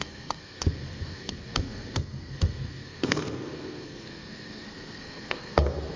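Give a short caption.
Automatic through-hole component insertion machine at work.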